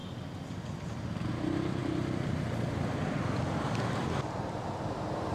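Steady rumble of road traffic that grows louder about one and a half seconds in, with a short low hum around the same moment.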